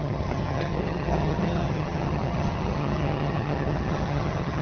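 Steady low rumble of a Miami Metrorail Hitachi rail car heard from inside the car: wheels on rail and running gear as the train rolls alongside a station platform.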